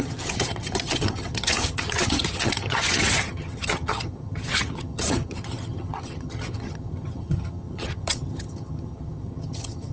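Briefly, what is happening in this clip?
Hands handling drone-kit packaging: crinkling and rustling of wrapped accessories and a fabric carry bag, with scattered clicks and knocks of parts being picked up and set down.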